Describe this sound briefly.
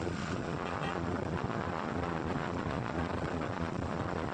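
Steady rush of a moving vehicle from inside the cabin: road and engine noise with wind blowing on the microphone, even throughout with no sudden events.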